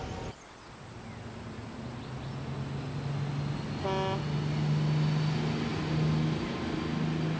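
Road traffic: a motor vehicle's engine running with a steady low drone that grows louder, and one short horn toot about halfway through.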